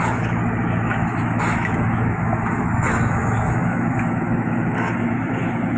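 Diesel engine of an asphalt finisher (paver) running steadily while laying asphalt, with a dump truck working alongside it. A few short knocks are heard over the engine sound.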